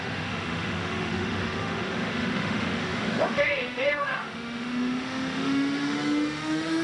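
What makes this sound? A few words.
tractor engine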